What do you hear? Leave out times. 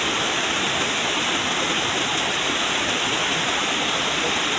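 Fast river rapids rushing over boulders: a steady, even noise of white water that does not change throughout.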